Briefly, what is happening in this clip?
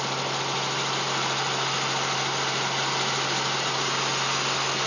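Steady helicopter cabin noise in flight: the rotor and engine drone as a constant low hum under a loud even hiss.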